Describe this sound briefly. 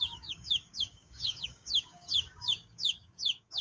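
Young chicks peeping almost without pause.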